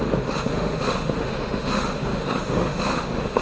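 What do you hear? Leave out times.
Domestic cat purring steadily, in an even, pulsing rhythm.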